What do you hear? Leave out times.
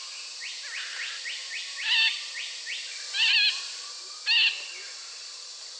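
Long-tailed parakeet calling: a quick run of short rising chirps.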